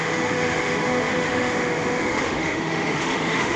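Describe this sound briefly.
Diesel engine of a Caterpillar 953 track loader running steadily.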